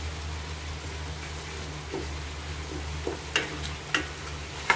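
Wooden spatula stirring rice in a metal frying pan, with several sharp taps and scrapes against the pan in the second half, over a steady low hum.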